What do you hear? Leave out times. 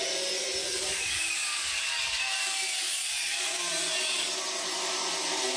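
A power tool grinding or cutting into hard material, its pitch shifting under load.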